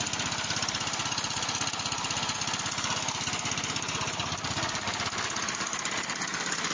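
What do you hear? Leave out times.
Motorcycle engine running steadily, driving a well pump through its rear wheel to pull water.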